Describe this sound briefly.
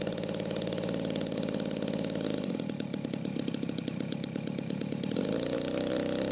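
Giant-scale RC AT-6 Texan model's gas engine starting by hand and running.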